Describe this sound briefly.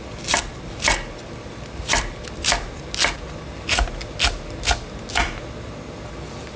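Kitchen knife chopping on a cutting board.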